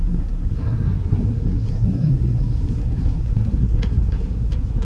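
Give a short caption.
A semi-truck's engine and road noise heard from inside the cab while driving: a steady low rumble.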